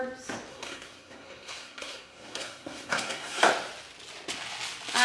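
Grocery packaging being handled on a kitchen counter: cardboard boxes and plastic wrappers rustling, scraping and knocking in a string of short, irregular sounds.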